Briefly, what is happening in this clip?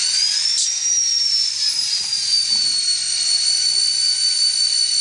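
Recorded diesel locomotive start-up sound from an ESU LokSound decoder, played through a tiny 9x11 mm speaker in a Scaletrains SD40T-2 model.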